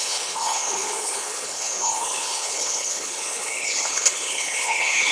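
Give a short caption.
Forest ambience.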